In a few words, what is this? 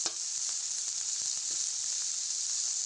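frying food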